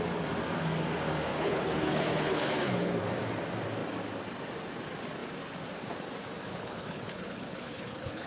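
A car driving past on the street. Its engine and tyres are loudest about two and a half seconds in, the engine note dropping as it goes by, then fading into steady traffic noise.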